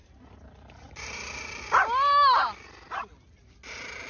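A dog vocalizing: one drawn-out call that rises and falls in pitch, lasting under a second and starting about two seconds in, then a short yip.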